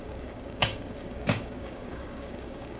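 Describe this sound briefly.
Trading cards being handled and stacked by hand, some in clear plastic holders: about ten irregular sharp clicks and taps as cards and holders knock against each other and the table, over a low steady hum.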